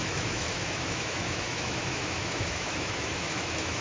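Rain pouring steadily onto a wet street, an even hiss.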